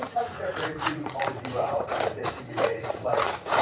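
Scissors cutting through a sheet of iron-on vinyl, with the stiff plastic sheet crinkling: an irregular run of short snips and crackles.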